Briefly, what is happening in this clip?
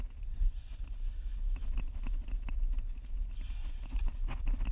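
Gloved hand scraping and scooping wet, gritty sand out of a clam hole: a string of short crunching scrapes over a steady low wind rumble on the microphone.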